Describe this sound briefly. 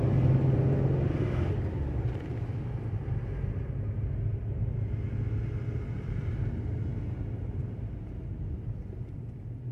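Car engine and road noise heard from the moving car.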